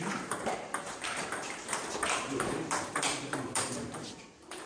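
Table tennis rally: the ball clicking off the paddles and bouncing on the tabletop in a quick run of sharp knocks, a few a second, which stops about four seconds in.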